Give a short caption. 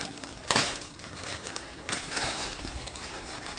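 Plastic mailing bag crinkling and rustling as it is handled and opened by hand, with a few sharper crackles along the way.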